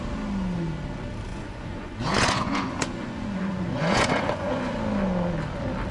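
Jaguar F-Type R's 5.0-litre supercharged V8 being revved. The engine note is falling from a peak at first, then is blipped twice more, each rev climbing quickly and dying away more slowly, with crackles from the exhaust near the peaks and one sharp crack about three seconds in.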